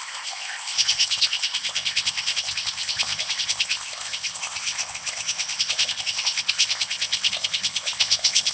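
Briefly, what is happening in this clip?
Recorded cucak jenggot and cililin calls played for bird training.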